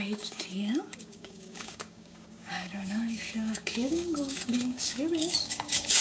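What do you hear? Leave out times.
Sheets of paper torn by hand.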